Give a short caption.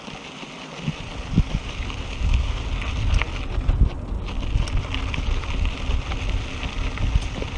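Bicycle tyres rolling over a dirt and gravel trail, with wind rumbling on the microphone.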